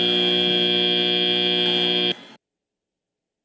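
FIRST Robotics Competition field's end-of-match buzzer: one steady buzzing tone lasting about two and a half seconds, then cutting off suddenly. It signals that the match time has run out.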